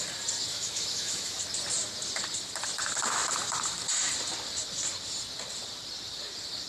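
Scattered hand claps from a small crowd of spectators, thickening into a louder cluster of claps about three seconds in, over a steady high hiss.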